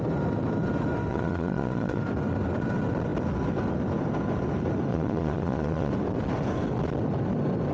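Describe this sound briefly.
Wind rushing over a helmet-mounted microphone on an electric dirt bike at highway speed, under the motor's steady high whine.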